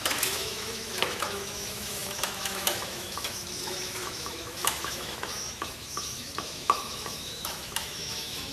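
Scattered light clicks and taps from handling materials during studio work, over a steady low room hiss. The sharpest taps come about four and a half and six and a half seconds in.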